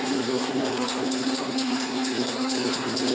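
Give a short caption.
Double-wire automatic chain link fence machine running.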